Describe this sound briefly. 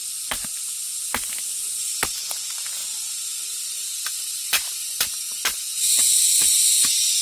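Machete chopping into a fibrous, hairy fern rhizome.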